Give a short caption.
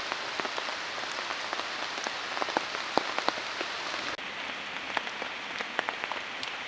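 Steady rain falling through woodland onto leaves and puddled ground. Close drops tick sharply here and there.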